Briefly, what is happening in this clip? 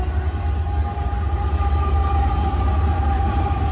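Freight locomotive horn.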